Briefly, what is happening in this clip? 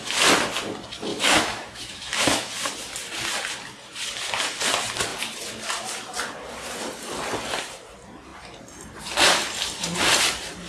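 Polyester tent fabric rustling and swishing in irregular bursts as it is pulled and bunched along a fiberglass frame pole, with a couple of dull bumps.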